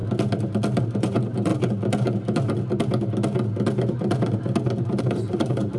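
An ensemble of Korean barrel drums (buk) beaten with sticks, playing a fast, dense, continuous rhythm.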